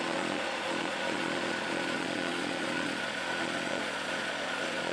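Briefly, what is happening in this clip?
Electric jigsaw fitted with a Wolfcraft clean-cut HCS wood blade, running steadily under load as it saws a straight line through 18 mm laminated particleboard.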